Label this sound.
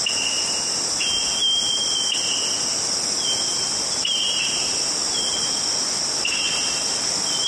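insect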